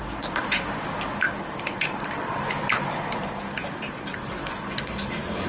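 Silicone spatula stirring a wet mixture in a wooden bowl: soft squishing with irregular sharp clicks and taps.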